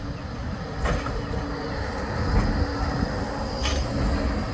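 Bombardier Flexity 2 tram running past close by, a steady low rumble that grows louder as it nears. Two sharp clacks about three seconds apart, and a faint high whine from about halfway.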